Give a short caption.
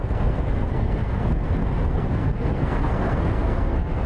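Steady wind rush on the microphone of a camera riding on a moving cruiser motorcycle, with the motorcycle's engine running beneath it.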